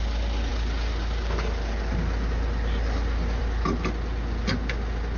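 Steady low rumble of a large truck's engine idling, with a few light clicks about four to five seconds in.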